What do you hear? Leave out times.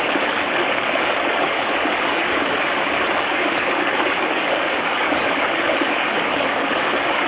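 Small brook waterfall spilling over rocks and splashing into a shallow pool: a steady, even rush of falling water.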